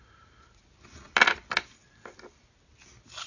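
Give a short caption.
Small plastic USB adapter plugs handled in the hands and fitted together.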